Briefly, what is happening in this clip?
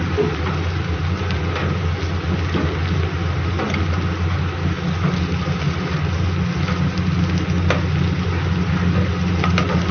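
Aluvadi pieces of colocasia leaf and mixed dal shallow-frying in hot oil in a pan: a steady sizzle full of small crackles and pops, with a spatula stirring and turning them. A steady low hum runs underneath.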